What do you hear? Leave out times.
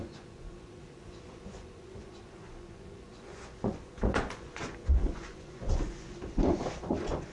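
Scattered soft knocks and clicks.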